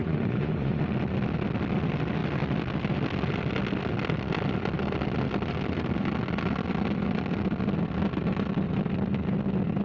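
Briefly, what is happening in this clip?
Ariane 5 rocket climbing just after liftoff: the steady, low rumbling noise of its two solid rocket boosters and Vulcain main engine, with a fine crackle through it.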